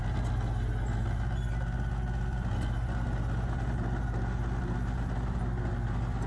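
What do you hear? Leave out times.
Small Komatsu bulldozer's diesel engine running steadily while the dozer works a pile of dirt and rock.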